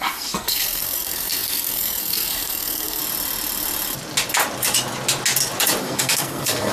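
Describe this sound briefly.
Bicycle workshop handling sounds.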